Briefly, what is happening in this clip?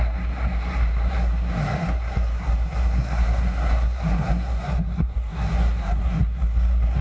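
Wind rush and jet engine noise picked up by a camera under a Su-33 fighter's wing in low flight and landing.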